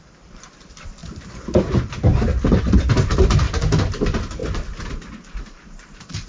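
A dog moving close to the microphone: a quick run of scuffling and tapping sounds starting about one and a half seconds in, loudest around the middle, then easing off to a lighter patter.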